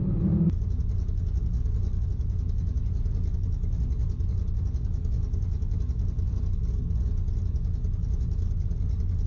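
Ford Falcon GT's V8 engine heard from inside the cabin, a steady drone while driving along the road; about half a second in it cuts abruptly to a lower, rougher rumble with a fast, even ticking, the engine running with the car stopped and the door open.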